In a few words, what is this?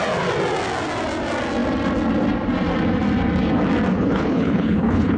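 jet aircraft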